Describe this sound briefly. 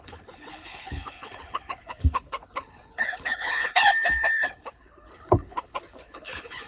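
Several gamefowl roosters crowing in turn, with shorter calls between.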